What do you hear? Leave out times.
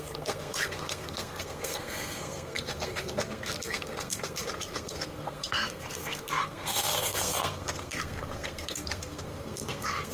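Close-up mouth sounds of eating spicy instant noodles: a steady run of wet chewing and biting clicks.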